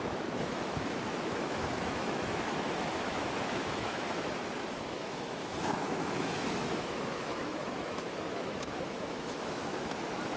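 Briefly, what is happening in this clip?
Ocean surf breaking and washing up a sandy beach.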